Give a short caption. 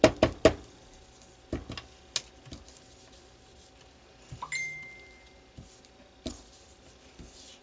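Felt-covered alcohol ink blending tool being dabbed onto glossy cardstock.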